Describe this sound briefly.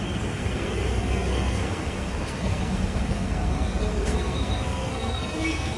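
Road traffic passing.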